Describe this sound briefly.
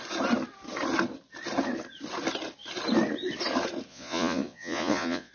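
Cow being hand-milked into a steel pail.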